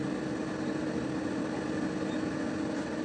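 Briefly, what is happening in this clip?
Komatsu hydraulic excavator's diesel engine running steadily at working speed as the bucket digs into a pile of soil, a constant drone with a strong steady hum.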